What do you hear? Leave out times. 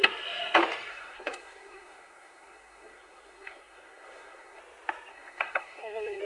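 Scattered clicks and knocks of a car battery being worked on by hand: terminal clamps undone and the battery handled in its tray. Brief bits of voice come in between.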